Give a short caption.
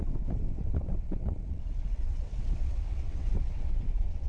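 Wind buffeting the microphone over the low rumble of a vehicle driving on a rough dirt track, with scattered knocks and rattles.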